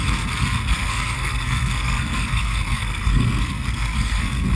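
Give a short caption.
A small race car running at speed on track: the engine's drone under heavy wind buffeting on the outside-mounted camera's microphone.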